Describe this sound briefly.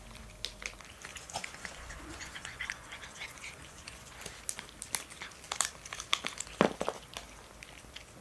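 Two cats eating a snack from ceramic bowls: irregular small clicks and crunches of chewing and licking.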